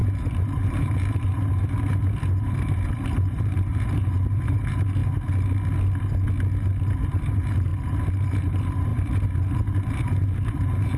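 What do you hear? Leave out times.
Loud, steady low rumble of wind and riding vibration picked up by a GoPro camera mounted on a moving bicycle's seat post.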